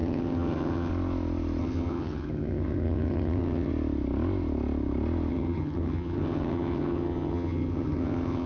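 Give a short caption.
Single-cylinder dual-sport motorcycle engine heard from the rider's seat on a dirt track, its pitch rising and falling again and again as the throttle opens and closes. A steady rushing noise of wind and tyres runs beneath.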